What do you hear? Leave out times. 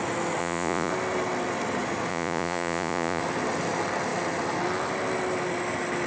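Electric blender running steadily at speed, blending a liquid milkshake with ice cream and chopped nuts; its motor gives an even, unbroken whine.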